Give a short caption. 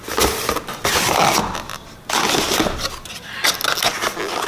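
Cardboard camera box and paper booklets being handled: rustling, sliding and soft knocks in irregular bursts with short pauses between.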